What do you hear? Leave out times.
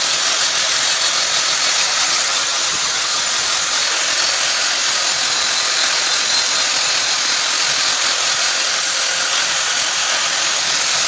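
Angle grinder running with its disc grinding rust off an iron pipe: a steady high-pitched whine over a gritty hiss.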